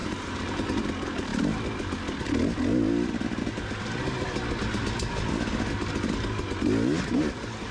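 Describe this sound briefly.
Dirt bike engine being ridden off-road, its pitch rising and falling again and again as the throttle is opened and closed.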